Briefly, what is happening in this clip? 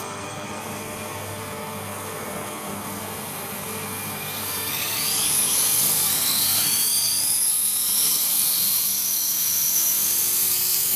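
Electric RC helicopter (Align T-Rex 450 Pro) spooling up.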